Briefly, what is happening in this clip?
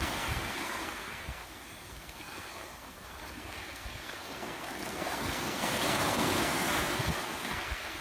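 Atlantic surf breaking on a sandy beach.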